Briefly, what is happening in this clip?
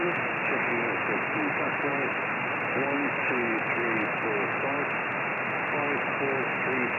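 Single-sideband voice received off the QO-100 satellite's downlink on a Flex 6600 software-defined radio.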